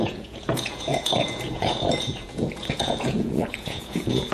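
Sloppy, animal-like eating noises in quick, irregular bursts, with a spoon clinking against a cereal bowl.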